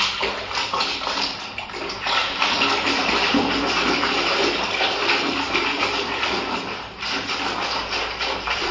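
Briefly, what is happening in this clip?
A hand swishing and churning water in a plastic basin, whipping liquid soap into foam.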